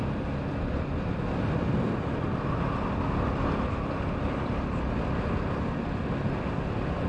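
Motorcycle riding at steady speed: a constant engine hum under loud rushing road and air noise.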